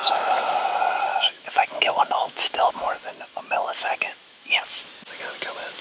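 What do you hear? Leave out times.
Hushed, whispered talk.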